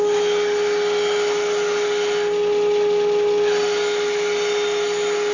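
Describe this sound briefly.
Laguna bandsaw running with a steady hum, resawing cedar picket cut-offs into thin shingles.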